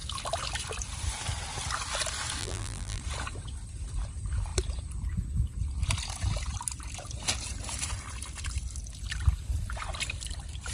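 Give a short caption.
Shallow muddy water sloshing and trickling as a woven bamboo scoop basket is pushed through it and lifted out.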